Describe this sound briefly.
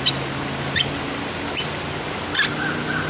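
Hand-operated vacuum brake bleeder drawing fluid from a front brake caliper.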